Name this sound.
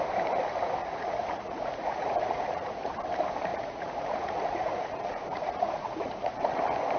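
waves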